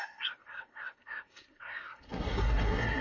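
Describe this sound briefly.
A flock of birds honking and calling over one another, goose-like, with a few separate calls first.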